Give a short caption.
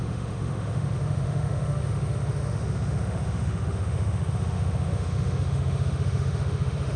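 200 kW Cummins natural-gas generator set running steadily, a loud, even low hum.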